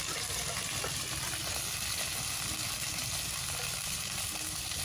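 Jengkol beans frying in hot oil in a pan: a steady sizzle with a few small pops.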